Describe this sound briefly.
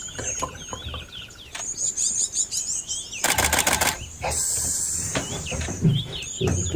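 Small birds chirping throughout.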